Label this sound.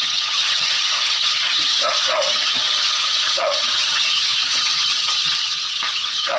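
frying food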